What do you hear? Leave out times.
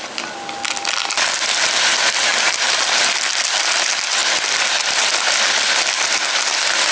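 Foil sauce packets crinkling and rustling as they are shaken and tipped out over a pan.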